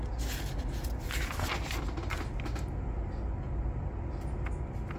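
Paper instruction-booklet pages being handled and turned: a few crackling rustles in the first two seconds or so, with one sharp crinkle near the middle of them, over a steady low hum.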